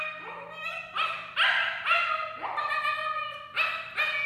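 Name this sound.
puppy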